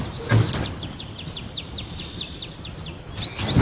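Small bird chirping in a fast, even run of short high chirps, each sliding down in pitch, about six a second, starting about a second in. Two soft thumps in the first half second.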